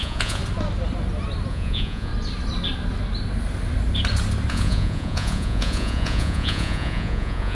birds sound, In the Park, Traffic sound
Taoyuan City, Taiwan, 10 July 2017